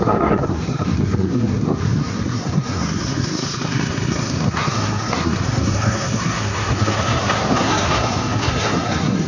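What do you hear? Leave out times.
Road traffic: heavy diesel truck engines running with a steady low rumble, and cars and motorcycles passing.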